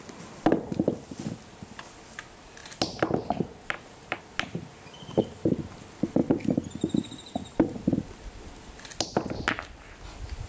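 Capuchin monkey pounding a palm nut with a hand-held stone on a wooden log anvil: repeated sharp knocks in irregular bunches. A bird gives short high trilled calls about halfway through.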